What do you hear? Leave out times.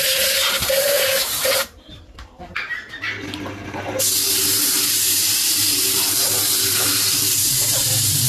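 Wood lathe spinning a wooden vase. A turning tool first scrapes inside the vase's mouth with a fast ticking chatter, and after a short lull comes the steady hiss of sandpaper held against the spinning wood, over the lathe motor's even hum.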